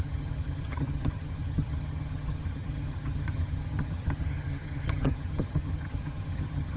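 Steady low electrical hum with scattered light clicks from a computer mouse and keyboard at work, and one louder knock about five seconds in.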